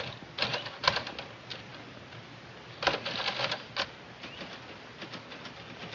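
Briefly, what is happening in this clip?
Manual typewriter being typed on in three quick bursts of keystrokes.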